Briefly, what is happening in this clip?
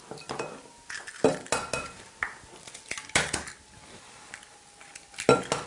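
Eggs being cracked one after another against a mixing bowl: a series of sharp knocks.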